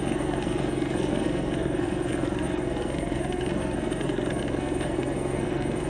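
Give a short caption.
Steady low mechanical hum, like an idling engine.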